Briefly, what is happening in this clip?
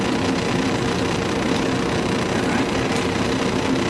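Steady hum and hiss of operating-room ambience, unchanging throughout.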